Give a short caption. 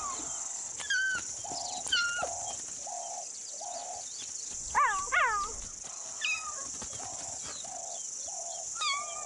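Cheetah mother chirping to call her hidden cubs: a string of short, high, bird-like calls that fall in pitch.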